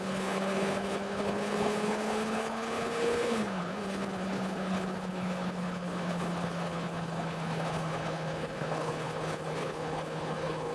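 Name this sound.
motorcycle engine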